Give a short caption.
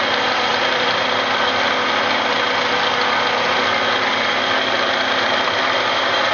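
Wood lathe running steadily while a hand-held turning chisel scrapes and cuts against the spinning wooden sofa leg.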